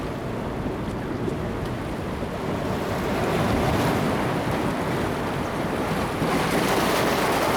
Jizatay, Ponso no Tao - Small pier
Small pier, Traditional Aboriginal tribal marina, Sound of the waves
Zoom H2n MS +XY